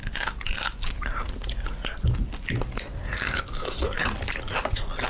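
Close-miked cracking and crunching of braised crayfish shell being broken open and bitten, with chewing in between: many irregular sharp crackles.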